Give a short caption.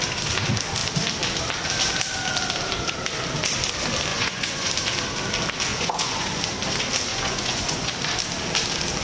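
Wooden houses fully ablaze, the fire burning loudly with dense, continuous crackling and popping.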